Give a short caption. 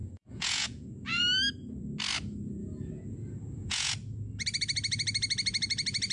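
Ashy drongo singing loud and vigorously: short harsh, scratchy notes mixed with rapid buzzing rattles and several quick upward-sweeping whistles, given in irregular bursts.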